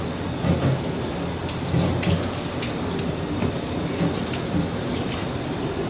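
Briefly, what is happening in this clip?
Tap water running steadily over a cutting board, with occasional sharp knocks and scrapes of a knife filleting a sea eel.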